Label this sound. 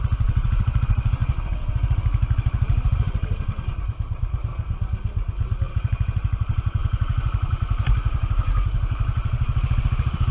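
motorcycle engine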